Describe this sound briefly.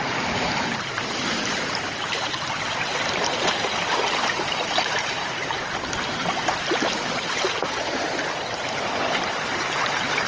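Small sea waves washing in through slush ice along an icy shoreline.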